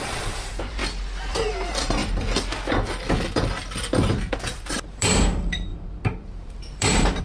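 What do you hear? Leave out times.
Metal clanking from ship dismantling work: a run of quick knocks and clinks.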